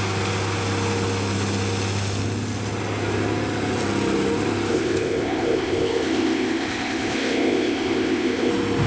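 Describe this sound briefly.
CAT 345B L Series II hydraulic excavator's diesel engine running steadily under load while it digs and swings, with faint steady whines above the engine note.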